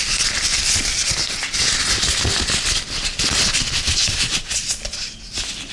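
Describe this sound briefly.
Latex surgical gloves being pulled onto the hands and worked over the fingers, the rubber rubbing and stretching. It comes as irregular bursts of high-pitched rustling with sharp clicks scattered through.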